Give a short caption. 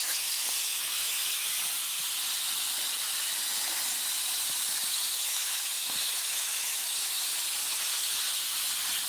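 Garden hose spray nozzle spraying water to rinse out an air-conditioner condensing unit, with no coil cleaner used.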